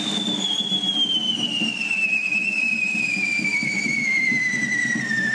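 Handheld firework fountains hissing and spraying sparks, with one loud whistle that slowly falls in pitch as it burns.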